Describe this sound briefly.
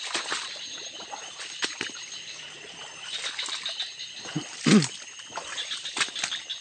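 Footsteps and rustling through wet swamp undergrowth at night, a run of crackles and brushing with some sloshing, over steady high-pitched insect chirring.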